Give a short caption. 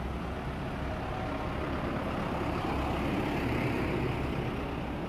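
Farm tractors' diesel engines as the tractors drive past one after another, the sound swelling as each goes by, with a car passing among them.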